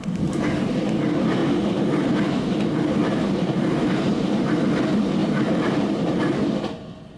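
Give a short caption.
A limited express train running past close by on the adjacent track, heard from inside a stopped train.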